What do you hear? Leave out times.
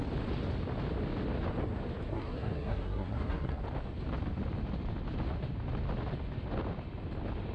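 Wind buffeting the microphone over the steady running noise of a passenger train in motion.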